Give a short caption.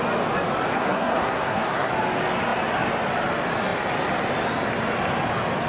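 Ballpark crowd murmur.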